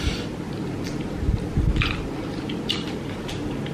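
Close-miked eating sounds: crab shell cracking and being picked apart with the fingers, giving a few sharp clicks, along with dull wet chewing thumps about one and a half to two seconds in.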